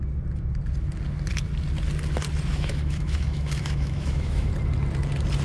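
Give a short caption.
A motor vehicle's engine running close by.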